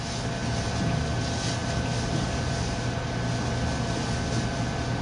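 Steady hum of a commercial kitchen exhaust hood fan, with a few held tones, over the hiss of fish frying in a deep fryer.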